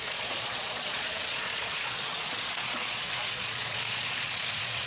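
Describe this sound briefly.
Sliced ginger and raw chicken pieces frying in hot oil in a wok.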